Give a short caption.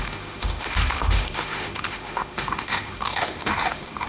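Siberian husky puppy chewing and crunching something dry and brittle, in irregular small crunches.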